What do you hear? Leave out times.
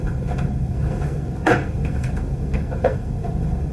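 Ratchet suspension keys of a Bullard GenVX blast helmet being pushed into the shell's key slots.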